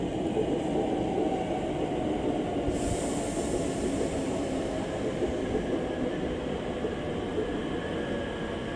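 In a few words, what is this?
train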